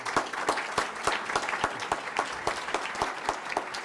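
An audience applauding. Many hands clap together, breaking out all at once and keeping up an even, dense clapping.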